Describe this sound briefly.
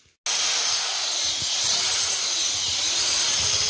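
A power tool cutting a chase for new wiring into a plaster wall.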